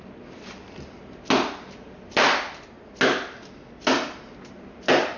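Five sharp strikes into the leather pocket of a new Wilson A2K baseball glove being broken in, just under a second apart, with a lighter hit right after the last.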